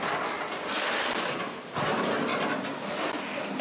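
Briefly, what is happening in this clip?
Deep bottom drawer of a Husky ball-bearing tool cabinet sliding on its slide rails.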